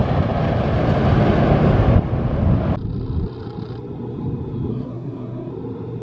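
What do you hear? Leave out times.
Shivering Timbers, a CCI wooden roller coaster, with its train running over the wooden track.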